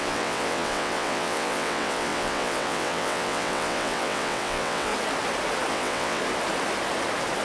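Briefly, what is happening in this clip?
Shallow river water flowing steadily over a rocky bed in a sandstone slot canyon, a constant babble and splash of current.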